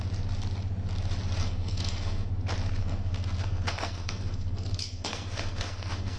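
A plastic courier mailer crinkling and rustling in quick crackles as it is slit with a box cutter and pulled open by hand, over a steady low hum.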